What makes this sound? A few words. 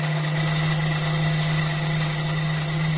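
lathe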